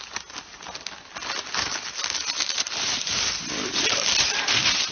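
Clear plastic bag crinkling and rustling as it is handled and reached into, with the paper coupons inside shifting, getting busier and louder after about three and a half seconds.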